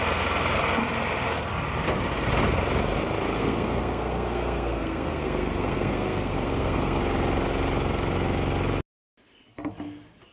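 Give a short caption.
Mud motor's small air-cooled engine on an aluminium dinghy running steadily under load.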